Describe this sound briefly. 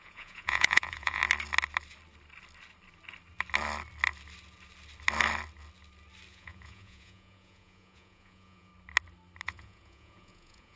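An SUV driving over desert sand, picked up by a microphone on the outside of the vehicle. A low engine drone runs under gusts of wind rushing over the microphone.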